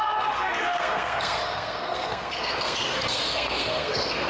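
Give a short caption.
Basketball game in a gym: a ball dribbling on the hardwood floor, with voices from players and spectators echoing around the hall.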